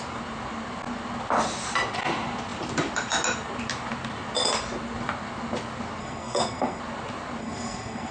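Chopsticks clinking against bowls and the hot pot, a scattered handful of clinks with the loudest about one and a half, four and a half and six and a half seconds in, over a faint steady hum.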